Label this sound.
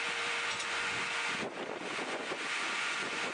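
circular saw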